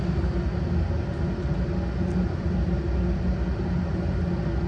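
Steady low mechanical hum of a running fan, with an even airy hiss over it.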